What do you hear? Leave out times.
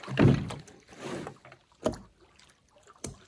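A canoe being loaded and pushed off from shore: scattered thumps and knocks of packs and paddles against the hull.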